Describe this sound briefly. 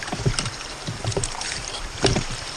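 River water washing around a rowed raft.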